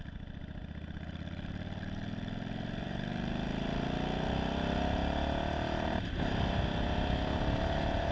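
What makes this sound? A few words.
motorcycle engine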